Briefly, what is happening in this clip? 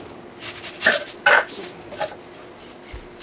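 Irregular knocks, clicks and clatters of food and kitchen utensils being handled on a countertop and wooden cutting board, with a faint steady hum beneath.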